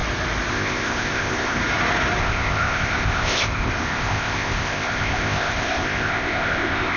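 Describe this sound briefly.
Peco automatic car wash tunnel equipment running: spinning brushes and high-pressure water spray beating on a car make a loud, steady wash noise.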